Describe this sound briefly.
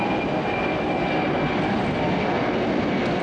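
A Boeing 747-400 freighter's four jet engines at climb power as it climbs away after takeoff: a steady, loud roar with a thin whine that slowly falls in pitch.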